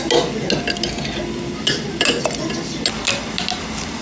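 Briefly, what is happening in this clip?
Dishes and cutlery clattering.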